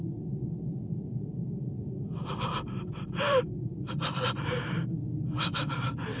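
A young man's voice gasping three times in strained, breathy bursts, the first ending in a short voiced catch, over a steady low drone.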